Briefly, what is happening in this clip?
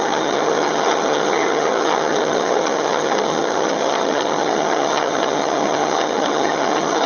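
Srida film laminating machine running: a steady mechanical hiss and hum from its rollers and sheet conveyor as printed sheets feed through, unchanging throughout.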